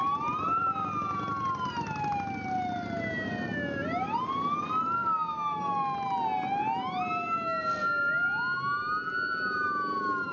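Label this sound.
police siren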